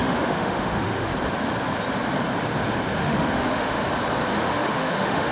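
Sea waves breaking and washing over rocks, a steady rushing noise.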